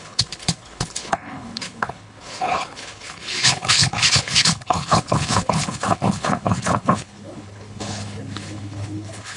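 Stone pestle on a flat grinding stone (shil-nora). It first knocks garlic and mustard seeds in sharp separate strikes, about three a second, then gives a faster run of stone-on-stone crushing and grinding strokes. Near the end it gives way to a softer steady noise with a low hum.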